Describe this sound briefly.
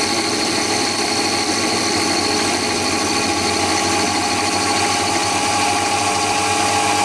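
Chinese mini lathe running under power, its motor and gear train giving a steady whine of several tones.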